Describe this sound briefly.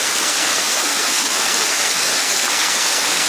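Small waterfall, a thin ribbon of water falling down a rock gully into a rocky burn: a steady, even hiss of falling and running water.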